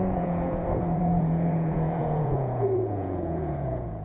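Ford Maverick SUV's engine revving hard as it spins its wheels in circles on soft grass, the pitch sliding steadily down and the sound fading near the end as it pulls away.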